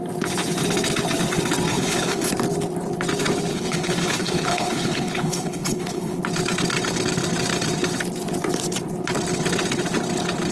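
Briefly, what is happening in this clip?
Resin d20 die rubbed back and forth on fine polishing paper by a gloved hand: a faint, steady scratchy rubbing with many small clicks. It is the polishing stage that brings a re-sanded face back to a clear shine.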